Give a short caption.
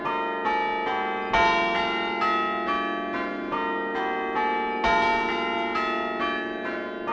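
Church tower chime bells ringing in a steady run of strokes, each note ringing on into the next.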